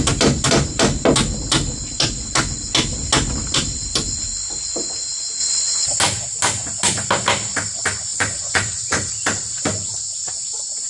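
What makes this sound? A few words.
hammer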